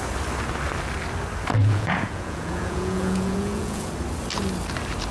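An arrow shot from a 55-pound recurve bow hitting a hanging piece of old carpet used as a backstop and lodging in it, about one and a half seconds in. Two sharp strikes less than half a second apart, the first with a low thump.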